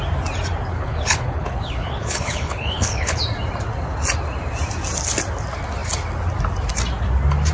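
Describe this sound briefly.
Fixed-blade knife whittling a wooden stick: a long run of short, sharp shaving and scraping cuts as bark and wood are carved off. Birds chirp briefly now and then over a steady low background rumble.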